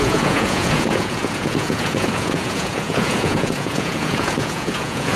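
Hail falling on a paved street, a dense, steady run of small clicking impacts.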